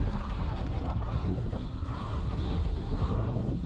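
Wind buffeting an action camera's microphone during a fast mountain bike descent, mixed with the tyres on loose dirt and the rattle of the bike over rough ground. The noise is steady and loud, with short higher-pitched swells every second or so.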